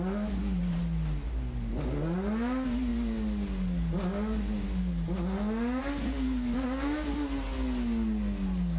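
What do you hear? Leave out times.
Honda sport motorcycle engine being revved over and over with the bike held upright on its rear end.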